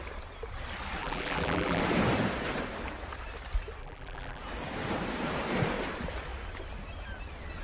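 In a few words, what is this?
ocean waves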